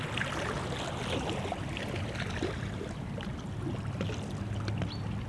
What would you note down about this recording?
seaside, closed harbour area starts here, sounds of harbou in background